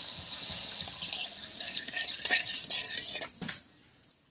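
Metal spatula stirring and scraping mustard-poppy masala paste as it sizzles in a kadai, with sharp clicks of the spatula against the pan. The sizzle stops abruptly about three and a half seconds in.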